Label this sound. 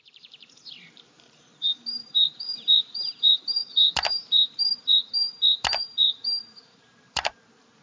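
bird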